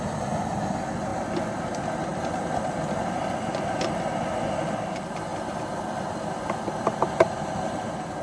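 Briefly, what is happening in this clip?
Gas burner running steadily under a large pot of seasoned water coming to a full boil.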